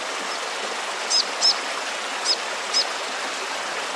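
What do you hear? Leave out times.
Stream water running steadily, with wild birds chirping over it.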